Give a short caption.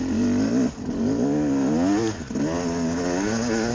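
Dirt bike engine revving hard under load, its pitch climbing and dropping again and again as the throttle is opened and briefly shut off between climbs.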